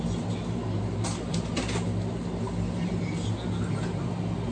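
A few brief clinks of metal cutlery over a steady low mechanical hum, about one and a half to two seconds in.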